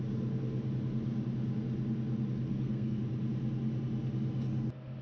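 New Holland T6 tractor engine running steadily, heard from inside the cab while it drives a flail mower. It makes an even, low drone, which briefly drops in level near the end.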